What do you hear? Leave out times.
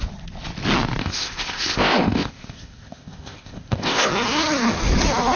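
A tent door zipper being pulled open, rasping in three strokes, the last the longest.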